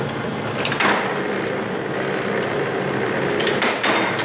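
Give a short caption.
Old workshop machine running steadily.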